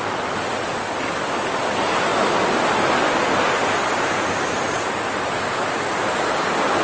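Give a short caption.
Sea surf.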